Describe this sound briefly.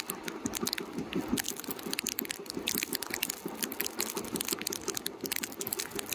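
Passenger train coach running at speed, heard from its open door: a rapid, steady clatter and rattle of wheels and coach, with wind on the microphone.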